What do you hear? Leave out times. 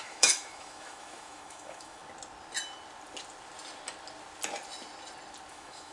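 Fork clinking and scraping against a plate while picking up noodles: a handful of light, scattered clicks.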